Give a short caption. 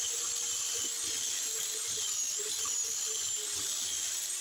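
Electric drill spinning a wooden handle against a steel blade, wood turning with the drill as a lathe.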